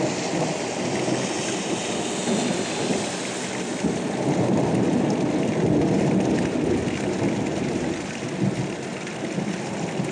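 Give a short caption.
Thunder over steady rain.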